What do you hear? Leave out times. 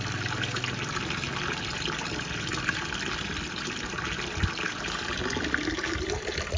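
A thin stream of water from a pump-fed spout pouring and splashing into a cement fish pond.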